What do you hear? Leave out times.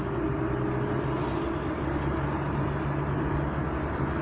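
Car driving in traffic, heard from inside the cabin: steady engine hum and road noise that rises and eases slightly with speed.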